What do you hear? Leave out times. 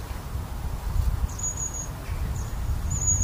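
Thin, high-pitched bird calls.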